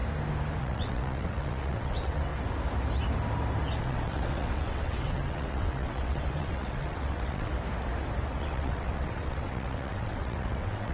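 Steady low outdoor rumble, like distant road traffic, with a few faint short bird chirps and a brief hiss about five seconds in.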